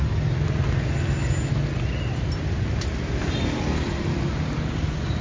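Steady rumble of street traffic, with a few faint light clicks.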